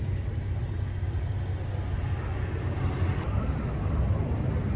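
Low steady rumble of an idling vehicle engine, heard from inside the vehicle.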